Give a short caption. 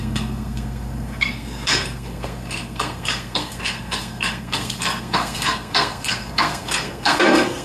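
Engine hoist being worked to lift a transmission and transfer case on a chain.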